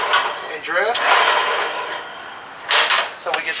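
Chamfering tool in a drill press cutting a countersink into metal tubing: a rough, grinding cutting noise that dies away over the first two and a half seconds. A sharp knock follows about three seconds in.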